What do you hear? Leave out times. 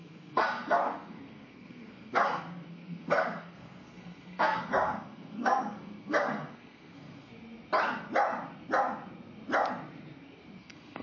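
A pug barking repeatedly, sharp single barks in irregular bunches of two to five with short pauses between: alarm barking at an unfamiliar object, a plastic toy horse.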